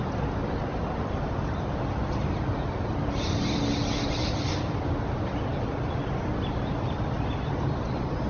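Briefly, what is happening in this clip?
Outdoor ambience by the water.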